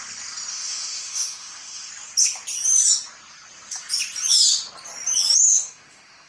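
A young long-tailed macaque squealing and screaming in several short, high-pitched, wavering cries, loudest about four and a half and five and a half seconds in, as an adult threatens and chases it off. Before the cries there is a steady high hiss.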